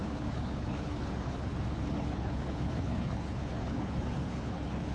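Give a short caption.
Steady low rumble of the car ferry Calanthe Okushiri's engines and machinery heard from on board, with an even wash of wind and water noise over it.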